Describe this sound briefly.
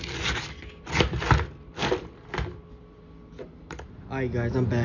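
Cereal and milk being poured into a plastic bowl.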